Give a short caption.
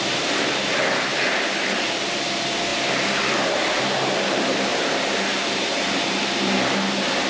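STIHL pressure washer running, its jet of water spraying onto concrete walls, a steady loud hiss with the machine's motor under it. It starts abruptly just after the opening and runs without a break.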